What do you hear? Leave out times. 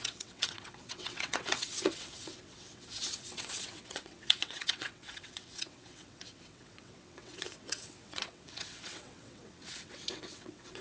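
A sheet of paper being folded and creased by hand: irregular crinkles, rustles and short sharp scrapes as the folds are pressed flat.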